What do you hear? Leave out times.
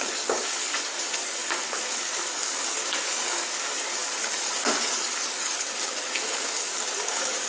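Potato and poppy-seed paste curry sizzling steadily in a non-stick pan over a turned-up gas flame, while a wooden spatula stirs it and knocks against the pan a few times.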